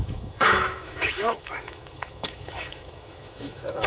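A dog barks once, loudly, about half a second in, with a weaker follow-up shortly after. A few light knocks follow as the last wheel bolt comes out and the wheel is lifted off the hub.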